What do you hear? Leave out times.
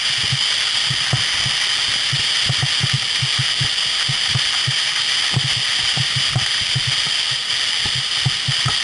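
A sled sliding fast down a packed snow run: a steady hiss and scrape of snow, with uneven low thumps of wind buffeting the microphone and scattered knocks over bumps.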